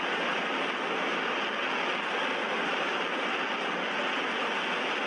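Steady rush of wind and road noise over the microphone on a Kawasaki Ninja 300 motorcycle ridden near its top speed, about 170 km/h.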